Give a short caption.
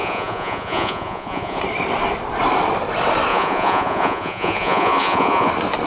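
1/8-scale electric RC car with a Castle Sidewinder ESC and 2200 kV brushless motor driving on a gravel driveway.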